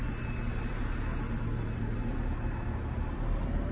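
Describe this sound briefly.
Road vehicle engines running.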